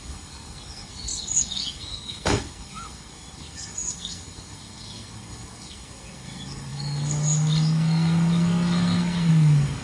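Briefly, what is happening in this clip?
Small birds chirping repeatedly in a garden.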